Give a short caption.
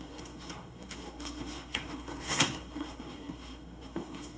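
A small plastic cutter scraping and slicing along the packing tape on a cardboard box, in scattered short scrapes and taps.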